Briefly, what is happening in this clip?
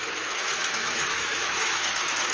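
Model freight train of an EH200 electric locomotive and tank wagons running on plastic model track: a steady whirring hiss from the motor and gearing, with fine rapid clicking of the small wheels over the rail joints.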